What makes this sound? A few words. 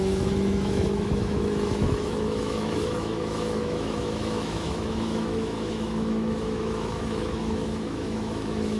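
truck engine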